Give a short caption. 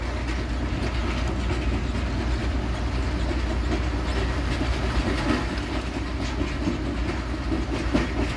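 Heavy quarry machinery running together: a tracked mobile rock crusher and the diesel engine and hydraulics of a Volvo EC380DL excavator, a steady low rumble under continuous rattling, with irregular louder clatters of rock.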